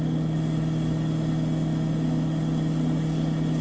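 Sewing machine's motor humming steadily at an even level as the seamstress stitches the skirt onto the garment.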